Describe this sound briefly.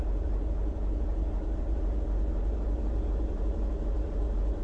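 Diesel engine of a TEM2 shunting locomotive running steadily under heavy load, heard inside the cab: a load test into a water rheostat at the fifth controller position, with the engine being run in after a major overhaul.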